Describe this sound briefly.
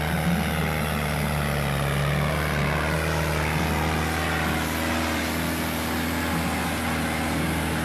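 Tractor diesel engine running hard and steadily under heavy load as it drags a weighted harrow through dirt in a pulling contest.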